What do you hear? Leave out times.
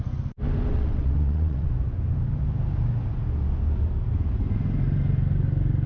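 City street noise: a steady low rumble of motor traffic.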